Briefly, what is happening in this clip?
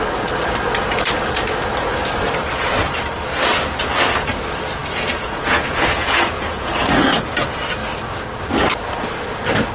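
Rusty steel frames and a glass panel of a fireplace door being handled and shifted on a wooden workbench: scattered clanks, knocks and scrapes.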